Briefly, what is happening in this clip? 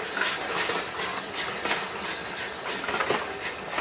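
Steam-hauled train of coaches rolling past, wheels clicking and knocking irregularly over the rail joints, with steam hissing from the locomotive and a faint squeal of wheels.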